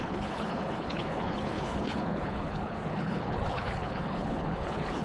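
Kayak paddle strokes: the blades dip and splash in the water, with small drips and ticks, over a steady low rumble. There is one sharp knock about one and a half seconds in.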